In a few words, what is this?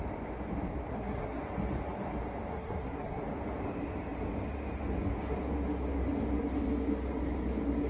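subway train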